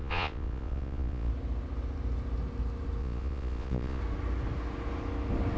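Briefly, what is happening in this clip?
Steady low drone and hum of a motor vessel's engine while the boat is underway.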